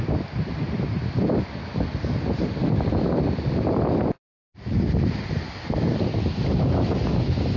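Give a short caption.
Wind buffeting the microphone in irregular gusts over the steady rush of the River Ogmore in flood.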